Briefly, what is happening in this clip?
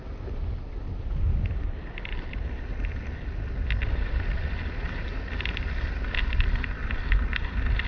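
Wind rumbling on the microphone of a GoPro Hero 8 as it slides along a stretched jute twine line.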